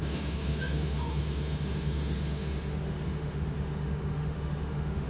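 City bus standing at a stop with its engine idling as a steady low hum, and a loud hiss of compressed air from its pneumatic system lasting about two and a half seconds near the start.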